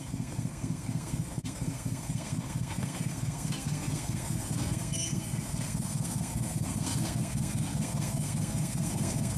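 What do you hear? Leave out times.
Small narrow-gauge diesel locomotive's engine chugging with a steady rapid beat as it hauls skip wagons.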